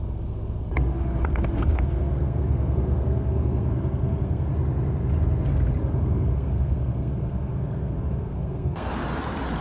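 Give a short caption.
Low, steady rumble of a moving road vehicle.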